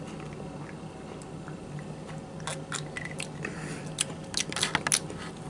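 A person drinking a fizzy mixed soda drink over ice from a mug, close to the microphone: quiet sips and swallows, with a run of small irregular clicks in the second half.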